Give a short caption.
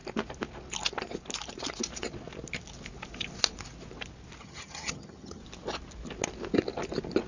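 Close-miked eating of soft ice cream cake: chewing with wet mouth smacks and many sharp little clicks.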